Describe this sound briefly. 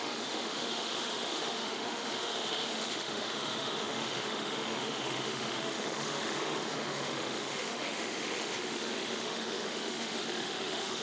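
Supermarine Spitfire V12 piston engines running at low power as the fighters taxi, a steady propeller-engine drone.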